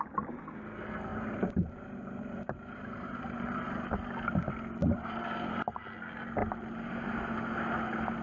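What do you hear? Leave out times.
An RC racing boat's air-cooled string-trimmer engine running hard at a steady high pitch, heard from on board.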